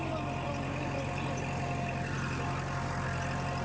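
Kubota L5018 tractor's four-cylinder diesel engine running steadily under load as it pulls a disc plough through the field.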